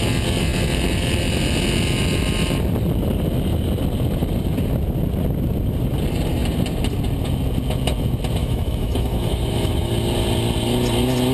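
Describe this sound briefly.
Race car engine heard from its open cockpit.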